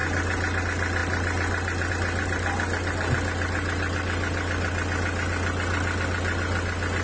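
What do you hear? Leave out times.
Diesel engine idling steadily.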